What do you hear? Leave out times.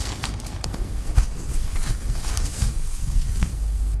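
Newspaper pages rustling and crackling as they are handled, in a string of sharp clicks.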